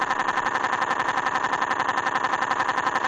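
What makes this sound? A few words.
buzzing tone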